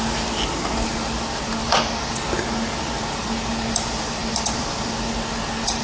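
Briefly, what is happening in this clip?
A few sharp clicks over a faint steady hum.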